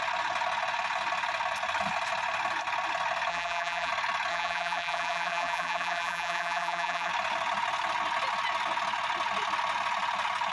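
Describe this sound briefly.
Sonalika DI 60 tractor's diesel engine running steadily with a fast, even clatter.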